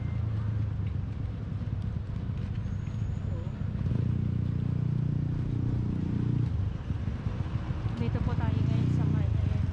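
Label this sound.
vehicle engine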